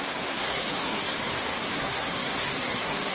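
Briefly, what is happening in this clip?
Creek water rushing over a rock cascade: a steady noise of whitewater.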